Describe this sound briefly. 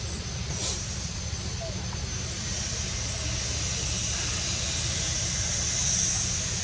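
Outdoor forest ambience.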